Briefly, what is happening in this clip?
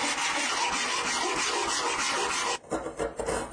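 Hand tools cutting pale wood.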